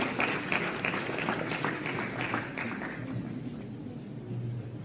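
Audience applauding, a dense patter of claps that thins out and stops about three seconds in.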